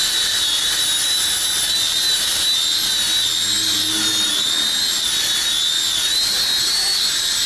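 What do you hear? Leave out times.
Electric rotary polisher with a foam pad buffing car paint: a steady high motor whine that wavers as the pad is pressed and moved over the panel.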